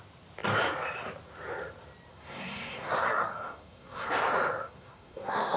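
A person's breathing close to the microphone: several slow, noisy breaths in and out, quiet.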